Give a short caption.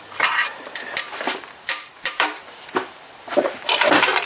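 An Allen key clicking and scraping metal on metal as it is worked in short strokes in a cap screw on a car engine's intake manifold.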